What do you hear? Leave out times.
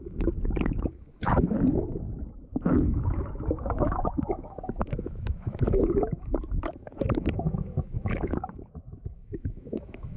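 Muffled underwater noise from a camera held below a river's surface: low rumbling and gurgling of moving water and bubbles, in uneven surges, with scattered knocks as the diver moves.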